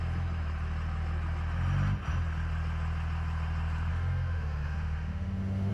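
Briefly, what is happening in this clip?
5.9 L Cummins common-rail inline-six turbo diesel of an early third-generation Ram pickup, heard from inside the cab as the truck drives off.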